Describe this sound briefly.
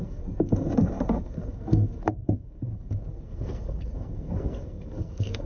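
Knocks and clatter on a bass boat's deck and water noise while a black bass is played, netted and lifted aboard, over a steady low rumble.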